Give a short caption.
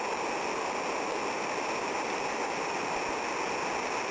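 Steady rushing and churning of the flood-swollen Arkansas River's muddy current, mixed with wind blowing across the microphone.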